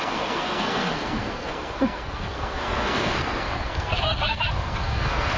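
Small sea waves washing steadily onto a sandy shore, with wind buffeting the microphone.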